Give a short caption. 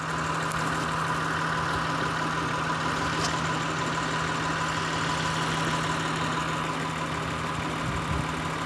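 2003 Acura TL Type S's 3.2-liter V6 idling steadily while it runs on five cylinders: the coil pack on cylinder one is not firing, so unplugging that coil's connector brings no drop in idle speed.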